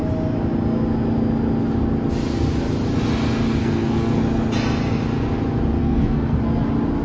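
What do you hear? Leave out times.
R46 subway train standing at the platform, its equipment giving a steady hum with a low drone.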